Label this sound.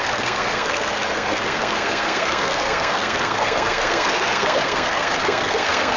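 stream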